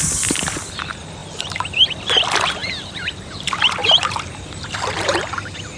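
Black swans on a calm lake giving short, high, whistling calls several times, with quiet in between. The calls follow an outdoor hiss that cuts off about half a second in.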